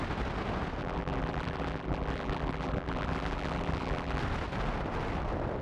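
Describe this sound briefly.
Heavy wind noise on the microphone of a camera mounted on the outside of a moving car.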